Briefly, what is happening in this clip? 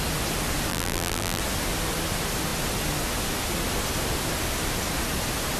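Steady white noise: an even, unchanging hiss with no beat, tone or break.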